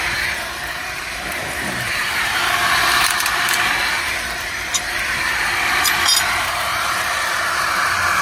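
Drummond 1 HP shallow well pump running steadily, with water gushing out of its open discharge pipe onto the ground as it is pumped off after priming. A few light metallic clinks of hand tools being handled come near the start, around the middle and a little after.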